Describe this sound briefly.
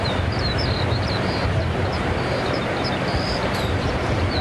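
A layout soundtrack of distant cannon fire: a continuous low pounding rumble, with rapid short high chirps over it.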